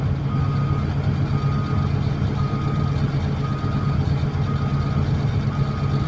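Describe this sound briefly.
Caterpillar D7R bulldozer's diesel engine running steadily while it reverses, its backup alarm sounding steady, evenly spaced beeps at one pitch.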